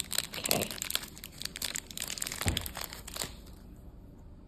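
Thin black plastic blind-bag pouch crinkling and tearing as it is ripped open by hand and the enamel pin pulled out. A dense crackle for about three and a half seconds, with a soft knock about two and a half seconds in, then only faint handling.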